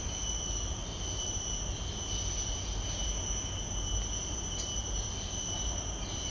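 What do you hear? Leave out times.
A steady insect chorus in the style of crickets: a continuous high-pitched drone at two fixed pitches that never breaks. A constant low rumble sits underneath.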